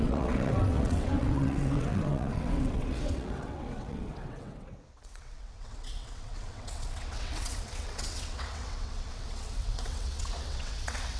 Kimyoung Lava Cave - Kimyoung Lava Cave and Manjanggul Lava Cave
Jeju Island has a series of remarkable lava tube caves. Manjanggul Cave is open to the public and people enjoy the fascinating resonance of the space by vocalising while exploring the tunnels extent. Nearby Kimyoung Cave is not open to the public...and proved a great place to enjoy the rich sonic textures of the underworld.